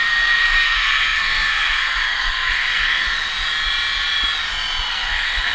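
Handheld electric car polisher running steadily as its pad buffs compound into car paint, its motor whine slowly dropping in pitch.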